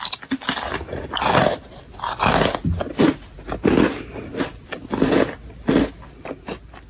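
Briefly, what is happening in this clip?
Butter biscuit being bitten and chewed.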